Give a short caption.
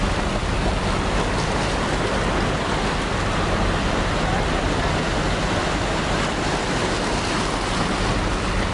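Steady rushing noise of wind and sea wash on an outdoor microphone, with a low, steady engine drone underneath.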